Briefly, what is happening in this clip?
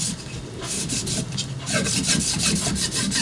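Yanagiba blade rubbed back and forth with its flat back side on a medium-grit whetstone, a rapid scraping rasp of steel on stone in runs of strokes with short pauses between them; the stage of refreshing the uraoshi, the narrow flat band on the back.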